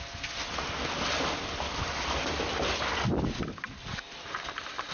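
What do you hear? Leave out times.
A person clambering down into an old mine tunnel: irregular rustling, scraping and knocks of movement over rock and vegetation, with handling noise from the carried camera.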